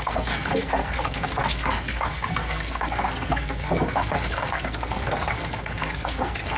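Battered mini Monte Cristo sandwiches deep-frying in a pan of hot oil: continuous sizzling dotted with many small crackles and spits.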